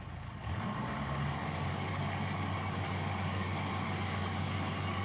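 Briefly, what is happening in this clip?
Crawler rice combine harvester's engine running steadily as the tracked machine works through deep mud.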